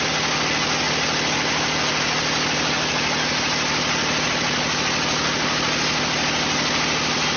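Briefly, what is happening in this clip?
Band sawmill running steadily as its blade cuts lengthwise through a log: a continuous machine drone with an even hum beneath it.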